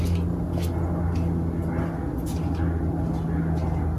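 A steady low hum with several light clicks and taps from hand work on a car battery terminal.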